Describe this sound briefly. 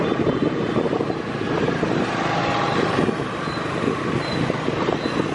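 Busy street traffic dominated by motorbike engines, heard while moving along the road, steady throughout.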